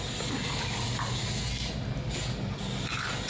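Someone eating at close range: chewing, with scattered small crunches and clicks, over a steady low hum.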